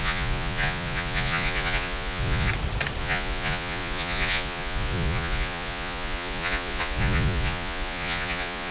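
Computer keyboard typing: keystrokes in short, irregular bursts with brief pauses between them, over a steady low hum.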